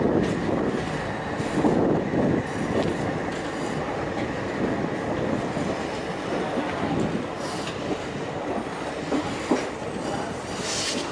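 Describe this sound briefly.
Passenger train rolling slowly into a station, heard from aboard: a steady rumble and clatter of the coach wheels on the rails.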